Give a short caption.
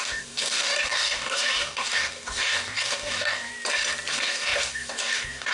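Wooden spatula stirring and scraping fried chicken wings around a nonstick pan, a quick run of repeated scrapes and knocks, with light sizzling from the still-hot oil.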